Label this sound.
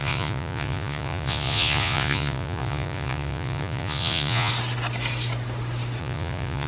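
paper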